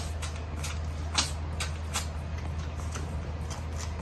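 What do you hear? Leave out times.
Shiba Inu puppies suckling at their mother's teats: irregular wet smacking clicks over a steady low hum.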